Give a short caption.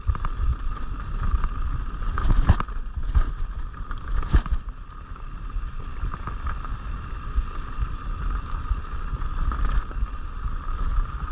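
Mountain bike rolling fast down a dirt singletrack, heard from the rider: tyres on packed dirt and wind buffeting the microphone, with a steady high buzz throughout.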